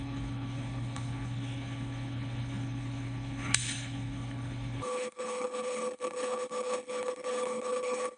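A steady hum that a bit past halfway switches abruptly to a higher, thinner whine. About three and a half seconds in there is one sharp metallic click as a screwdriver works the set screw on the auger bearing's cam-lock collar.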